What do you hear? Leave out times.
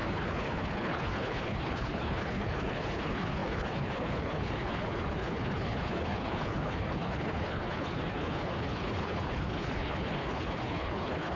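Surf breaking on rocks and the rocky shore at the foot of sea cliffs, heard as a steady, even rushing noise.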